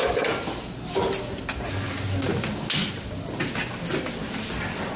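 Handling noise as the mannequin head is moved on its stand: a few light clicks and knocks, with the sharpest click about three seconds in.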